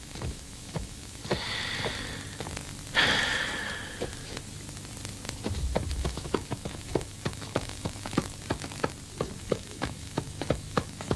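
Footsteps and a led horse's hooves on packed earth, a run of short clicks that grows steadier and stronger about halfway through, over a steady low hum. Two short rushing sounds come early on, about one and a half and three seconds in.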